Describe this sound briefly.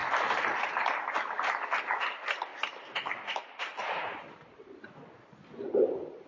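Audience applause.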